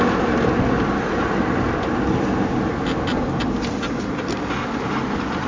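Steady road and engine noise of a car driving, heard from inside the cabin, with a few faint clicks in the second half.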